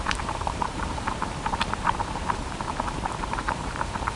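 Water and rice at a rolling boil in a metal Crusader cup over a small wood-burning stove: light, irregular pops and crackles several times a second.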